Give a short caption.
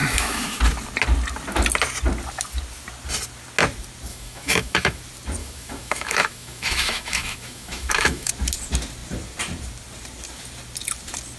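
Small die-cast toy car parts and plastic paint pots being handled on a tabletop: a run of light clicks and taps as pieces are picked up and set down.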